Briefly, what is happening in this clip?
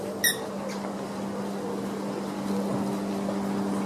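Dog biting a squeaky toy ball, making short, sharp squeaks.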